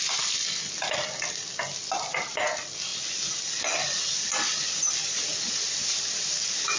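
Freshly added chopped onions sizzling in hot oil in a kadai, with a steady frying hiss. A metal slotted spatula stirs them, scraping and clicking against the pan in quick strokes over the first few seconds, then a few lighter taps.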